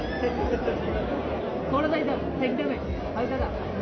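Many people talking at once, an overlapping chatter of voices, with a man saying 'bas bas' ('enough, enough') near the end.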